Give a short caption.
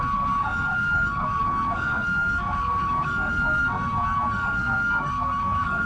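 European ambulance two-tone hi-lo siren, alternating evenly between a higher and a lower tone, over a low steady rumble.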